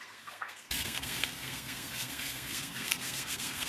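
A cloth rubbed briskly over a copper etching plate, a steady scrubbing that starts abruptly about a second in, over a low hum.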